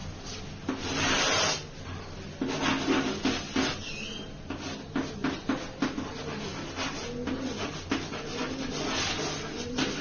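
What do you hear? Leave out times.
Chalk writing on a blackboard: a run of short scratches and taps as letters are written.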